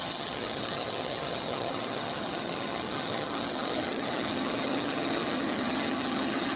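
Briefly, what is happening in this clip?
John Deere 9860 STS combine harvester cutting and threshing wheat under load, its straw chopper throwing out residue.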